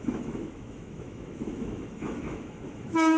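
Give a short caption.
KRL Commuter Line electric train sounding its horn as it approaches.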